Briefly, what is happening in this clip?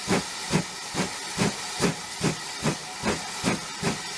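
GWR tank steam locomotive working under load.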